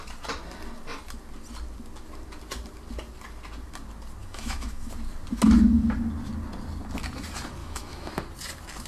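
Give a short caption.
Trading cards and pack wrappers being handled on a table: small clicks and rustles throughout.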